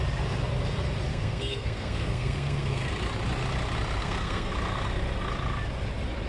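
Diesel vehicle engine running steadily, with a low, even pitch and no revving. A brief high-pitched sound cuts in about one and a half seconds in.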